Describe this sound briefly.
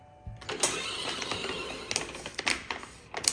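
A stiff paper coffee bag crinkling and rustling as it is picked up and handled.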